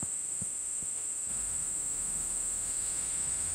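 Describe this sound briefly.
Steady high-pitched drone of insects.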